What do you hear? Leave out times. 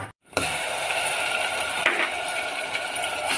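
Sliced onions frying in hot oil in an aluminium pressure cooker.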